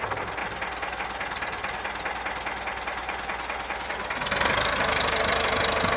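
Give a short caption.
Ford farm tractor's engine running under load while it pulls a loaded trailer over soft ground on a slope.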